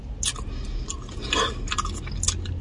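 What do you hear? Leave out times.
Close-up chewing of a sauced chicken wing, with a few sharp wet mouth clicks spread through it.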